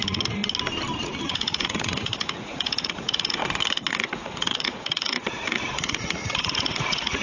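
Mallet tapping a carving gouge into a wooden relief panel: rapid, repeated light strikes as the gouge cuts in.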